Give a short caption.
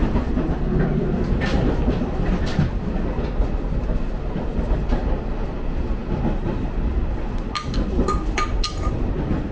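Cabin noise of the Umisachi Yamasachi diesel tourist railcar running along the line: a steady low rumble with wheels clicking and rattling over the track.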